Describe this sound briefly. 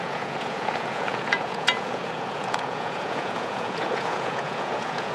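Beef steak sizzling in a cast iron pan: a steady hiss with scattered pops and crackles.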